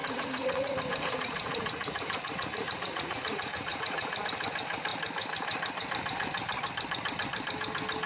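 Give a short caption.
Kubota RD85 single-cylinder diesel engine of a Quick G1000 Boxer hand tractor running steadily under load as the tractor plows a flooded rice paddy, with a rapid, even putter.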